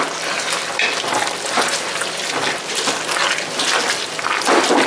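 Wooden spoon stirring a thick bean-and-pasta soup in an enameled cast-iron pot, with irregular wet scrapes and knocks against the pot over a light simmering sizzle. A single sharp click about half a second in.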